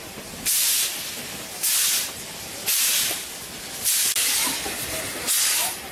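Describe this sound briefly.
Narrow-gauge steam locomotive working under steam.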